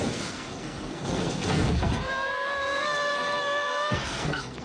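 Heavy metal tool chest clattering and banging down a flight of stairs, a long dense rumble of impacts. Over the middle of it, for about two seconds, a set of steady ringing tones is held, and the clatter stops with a last crash just after four seconds in.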